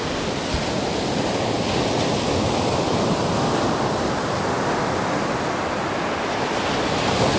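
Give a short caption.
Small surf breaking and washing up a sandy beach.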